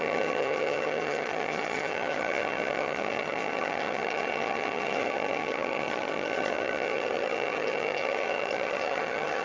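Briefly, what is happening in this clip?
O gauge model freight train pulled by two EMD GP30 diesel locomotive models, running steadily on three-rail track. A continuous diesel engine drone plays throughout, with faint wheel clicks over the rails.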